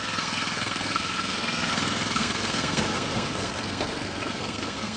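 Small stationary engine running steadily at a fast, even beat, driving the belt and pulleys of a hoist that lifts spoil from the excavation shaft. A thin steady whine sits over the engine.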